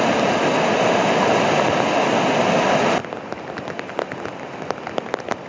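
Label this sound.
rain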